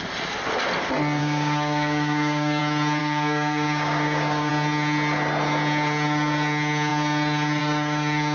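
Ship's horn sounding one long, steady, deep blast, starting abruptly about a second in after a rush of wind, as the vessel is run onto the beach for scrapping.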